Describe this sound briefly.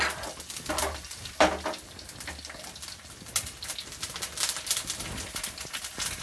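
Tempering frying in hot oil in a frying pan: curry leaves, garlic, dried red chillies and seeds sizzling, with fast crackling and spattering pops throughout.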